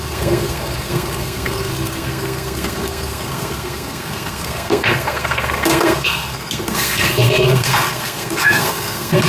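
Pea and paneer curry simmering in a steel kadai, a steady low hum; about five seconds in, water is poured into the hot pan from a bottle, then a metal spoon stirs the curry, scraping and clinking against the kadai several times.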